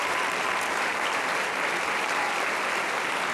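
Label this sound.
audience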